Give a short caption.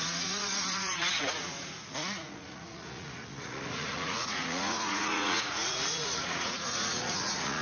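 Motocross bikes racing round a dirt track. Their engines rev up and drop back over and over as the riders shift and take the jumps, several engines overlapping.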